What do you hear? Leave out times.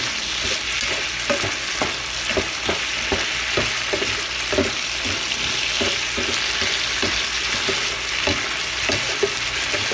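Shrimp sizzling and frying in sauce in a frying pan, with a steady hiss, while a spatula stirs them, clicking and scraping against the pan at frequent, irregular intervals.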